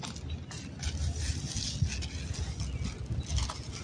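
Rustling and handling noise as a skateboard deck is turned over and lifted, with small clicks and one sharp knock about two seconds in.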